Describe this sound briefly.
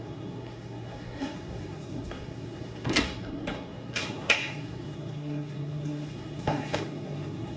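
Three quick knocks on an apartment door.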